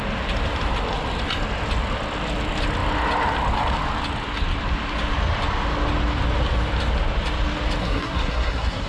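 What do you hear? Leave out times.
Steady low rumble of wind on the microphone and tyres rolling on pavement from an electric bike ridden at about 15–17 km/h under pedal assist.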